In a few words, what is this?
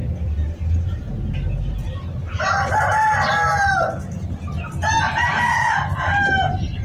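rooster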